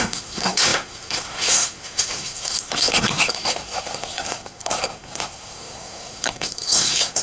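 Scattered small clicks, taps and rustles of hands handling a laptop motherboard and small tools on a workbench mat, with the sharpest clicks about two and a half to three and a half seconds in.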